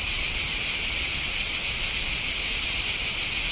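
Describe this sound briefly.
A dense chorus of cicadas.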